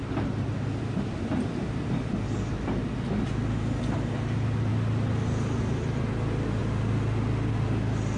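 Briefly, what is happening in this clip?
Narrow-gauge train's coaches rolling slowly past along a station platform.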